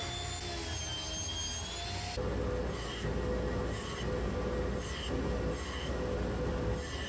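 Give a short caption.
Table saw ripping a pine strip, its blade whine wavering in pitch under load.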